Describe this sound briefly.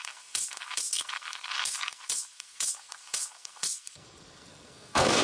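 Two rifle shots from a 6.5 Grendel AR-15 with a 20-inch heavy barrel, firing Hornady Black 123 gr ELD Match.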